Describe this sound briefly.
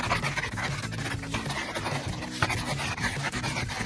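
Thick-tipped permanent marker rubbing and scratching across paper in short, uneven strokes as an outline is inked.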